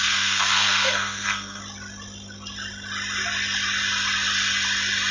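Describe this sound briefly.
Hot-air rework gun blowing a steady hiss over a circuit board while a surface-mount IC is reflowed into place.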